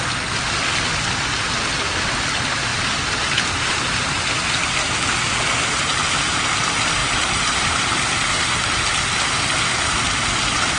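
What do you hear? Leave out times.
Fountain water splashing steadily as the jets fall onto a pedestal bowl and into the pool below, an even rain-like hiss.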